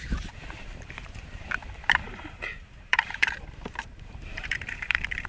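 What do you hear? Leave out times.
Rustling and light clicks of clothing and small gear being handled, in short bursts, over a low rumble of wind on the microphone.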